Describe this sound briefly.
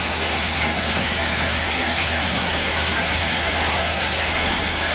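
Fire engine diesel engines running steadily, a constant low drone under a wash of noise, with a few short knocks and clatters.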